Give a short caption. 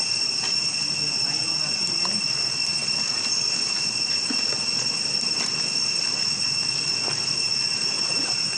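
Steady insect chorus: a continuous high-pitched drone that holds one even level throughout.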